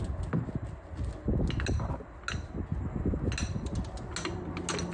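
Swivel-head ratchet with a jack handle over it as a cheater bar, levered to break loose a brake caliper bracket bolt. Sharp metal clicks come at irregular intervals over low scuffing noise. A low steady hum comes in about four seconds in.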